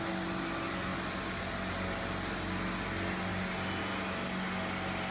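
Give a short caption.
Jeep Wrangler engine idling, a steady low hum.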